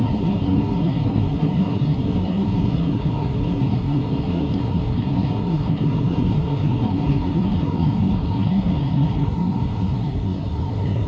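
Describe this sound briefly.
Steady airliner cabin noise.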